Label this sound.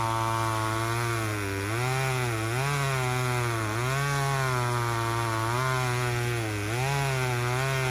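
chainsaw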